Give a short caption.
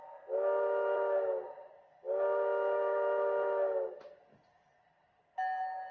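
Model steam locomotive's sound system giving two blasts of a multi-tone steam whistle.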